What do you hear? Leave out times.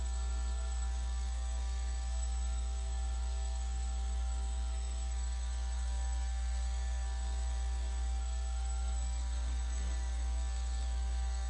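A steady electrical hum and hiss with faint fixed whining tones, unchanging throughout and with no hoofbeats, voices or crowd sounds.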